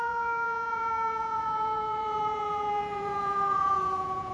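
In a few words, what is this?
siren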